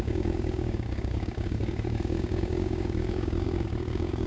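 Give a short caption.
Freshly rebuilt Yamaha Thunderace inline-four motorcycle engine running steadily at a low idle on its first start-up.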